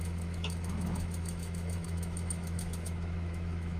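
Wheat flour being sifted through a hand sieve shaken over a bowl: faint rapid ticking and rustle, about five strokes a second, that pauses near the end. Under it runs a steady low mechanical hum, the loudest sound.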